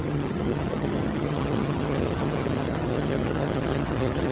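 Surf breaking on a beach under a steady, loud rush of wind buffeting the microphone.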